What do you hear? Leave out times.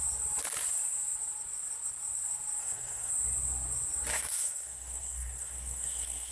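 Steady high-pitched insect drone, with several sharp clicks or snaps scattered through it.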